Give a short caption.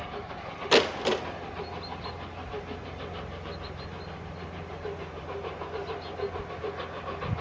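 Three-cylinder steam locomotive, LNER A4 Pacific 60007 "Sir Nigel Gresley", working away into the distance, its exhaust beats and running sounds steady and moderate.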